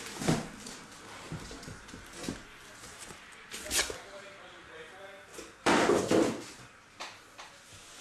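Cardboard case and sealed card boxes being handled and set down on a table: a few knocks, the loudest a heavy thump about five and a half seconds in.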